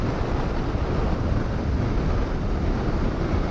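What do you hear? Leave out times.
Wind buffeting around a motorcyclist's helmet at dual-carriageway speed on a BMW F800GT, a loud, steady rush heavy in the low end on the helmet-level microphone. The turbulence comes off the bike's stock windscreen, which the rider finds too low for him and would change for a taller screen or an extender.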